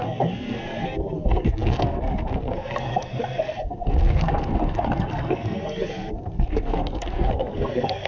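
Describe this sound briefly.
Scuba diver breathing through a Kirby Morgan EXO-26 full-face mask regulator underwater.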